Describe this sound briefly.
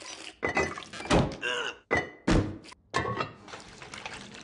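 An irregular string of sharp wooden thunks and clunks with slopping splashes of liquid in a small, echoing room: chamber pots set down, knocked against wooden toilet seats and emptied, with a few short breaks between.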